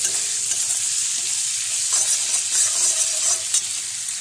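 Chopped tomato, green chilli and ginger with ground spices sizzling in hot mustard oil in a metal kadhai, stirred and scraped with a steel spatula while the masala is being fried down for a dal tadka.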